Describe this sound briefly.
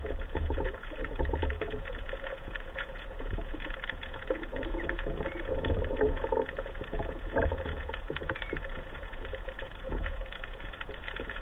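Underwater ambience picked up by a diver's camera: a faint, steady crackle of many small clicks over a soft water hiss.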